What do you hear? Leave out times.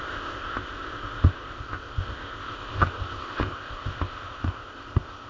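Whitewater rapids of the Gyr river rushing steadily around a kayak, with frequent sharp splashes and low thuds as waves and paddle strokes slap the boat.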